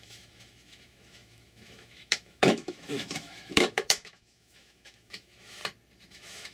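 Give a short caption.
Plastic lid of a tub of drywall filler being prised off.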